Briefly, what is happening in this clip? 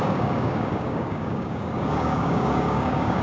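Sport motorcycle's engine running at cruising speed, heard from the rider's position with a steady rush of wind and tyre noise.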